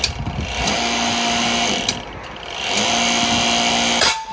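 The hydraulic pump of a 50-ton shop press runs in three spells with short pauses as pressure builds. About four seconds in there is a loud sharp bang with a short metallic ring, as a Triumph TR6 differential flange breaks free on its taper.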